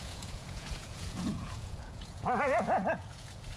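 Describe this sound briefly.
A dog's play vocalizations: two short calls with a wavering pitch.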